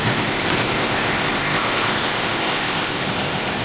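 Steam cleaner hissing steadily through its towel-wrapped floor brush as the brush is slid slowly over a mattress, with one sharp click just under a second in.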